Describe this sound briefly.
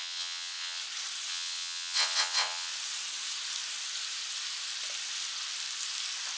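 Food sizzling on a Lodge cast-iron round griddle, first diced onion.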